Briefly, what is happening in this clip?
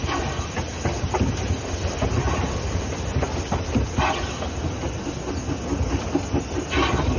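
Calumet and Torch Lake #3, a Mason Bogie 0-6-4T steam locomotive, running along the track, heard from inside its cab.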